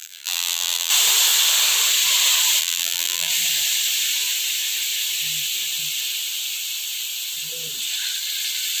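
Boiling water poured onto vermicelli just roasted in ghee in a hot pan, hissing loudly as it hits the hot metal and turns to steam. The hiss swells suddenly about half a second in and slowly dies down.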